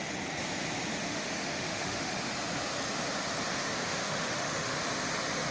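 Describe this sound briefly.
Waterfall rushing: a steady, even wash of falling water, broken by three brief drop-outs where shots are cut together.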